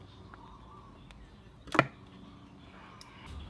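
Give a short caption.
Sharp metallic clicks and clinks of socket wrenches on a Yamaha Zuma 125 scooter's engine as the oil drain bolt is torqued and smaller bolts are tightened.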